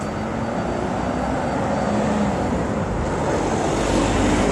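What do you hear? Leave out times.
Road traffic on a city street.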